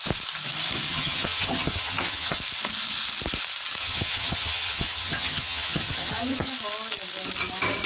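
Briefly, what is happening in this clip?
Fried rice with diced bacon and onion sizzling in a nonstick frying pan as it is stirred, a steady hiss broken by frequent sharp clicks and scrapes of the utensil against the pan.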